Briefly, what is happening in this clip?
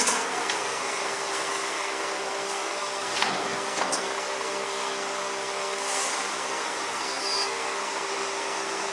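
Scania P400 front-lift garbage truck's engine running at a low-rev rumble while the lift arms lower an emptied bin.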